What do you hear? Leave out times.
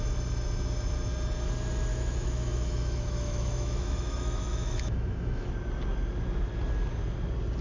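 Steady low drone of the charter boat's engines.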